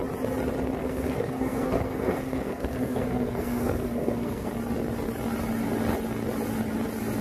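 Outboard motor running steadily at speed, pulling a towed tube, with the rush of water and spray around the hull. Its tone dips slightly about three and a half seconds in.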